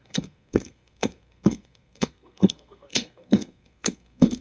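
Hands repeatedly slapping and squishing a runny homemade slime against a plastic container: about ten short wet slaps in a steady rhythm, roughly two a second.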